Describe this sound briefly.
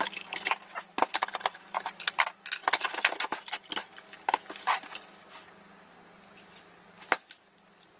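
Irregular metallic clinks, clatters and rattles of hand tools, screws and aluminium modules being handled as an avionics transceiver cabinet is taken apart.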